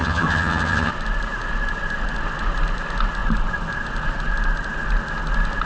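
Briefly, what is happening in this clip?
Mountain bike rolling down a stony dirt trail: tyres crunching over loose stones and the bike rattling with irregular sharp clicks, over a low wind rumble.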